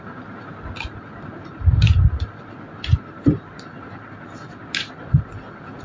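Tarot cards being handled and laid down on a cloth-covered table: a few soft, scattered taps and flicks of card, with a low bump about two seconds in.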